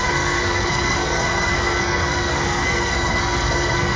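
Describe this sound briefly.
Pave Hawk helicopter heard from inside the cabin: a steady rush of engine and rotor noise with high turbine and gearbox whines.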